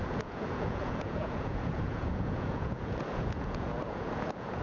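Hurricane-driven storm surf crashing steadily around ocean pier pilings, a continuous low roar of breaking waves, with strong wind buffeting the microphone.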